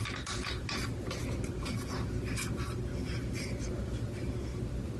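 Triangle knob being screwed down by hand on a mini trampoline's handrail leg: faint scratchy clicks and rubbing, several close together in the first second, then a few scattered ones over a low steady hum.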